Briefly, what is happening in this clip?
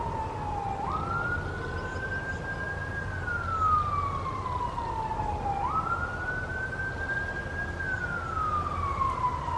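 An emergency-vehicle siren in its wail.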